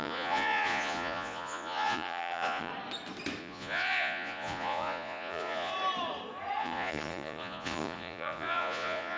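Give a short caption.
Dodgeball game in a gym: players' voices calling out over the reverberant hall.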